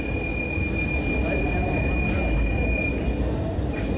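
Cairo Metro Line 1 train moving along the platform: a steady low rumble from the cars, with a single steady high-pitched whine that stops about three seconds in.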